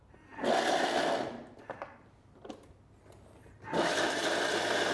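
Countertop kitchen mixer's blade spinning up to chop pumpernickel bread into crumbs, in two bursts: a short one of about a second, then a longer one starting about four seconds in.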